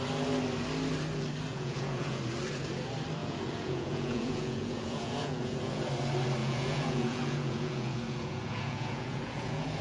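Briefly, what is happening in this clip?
Dirt-track race cars running laps, their engines rising and falling in pitch in waves as they pass and accelerate out of the turns.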